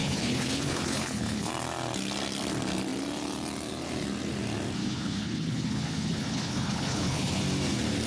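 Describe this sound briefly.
Racing riding lawn mower's engine running hard at speed.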